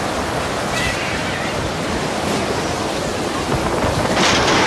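Violent storm wind blowing hard against the microphone, with a louder rushing gust near the end.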